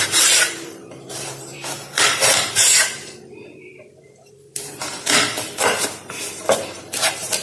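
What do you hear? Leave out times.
Kitchen knife slicing through a peeled raw potato and knocking on the cutting board.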